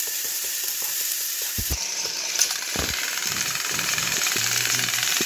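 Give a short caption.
Battery-powered Thomas & Friends TrackMaster toy engines running their small gear motors on plastic track: a steady, high buzzing whine with rattles and clicks as they strain against each other in a pulling contest.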